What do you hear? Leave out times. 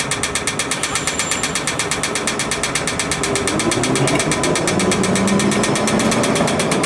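Low rumble of passing traffic.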